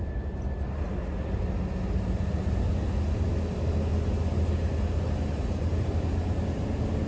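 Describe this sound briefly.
Hino AK8 diesel bus under way, heard from inside the cabin: a steady low engine drone with road noise.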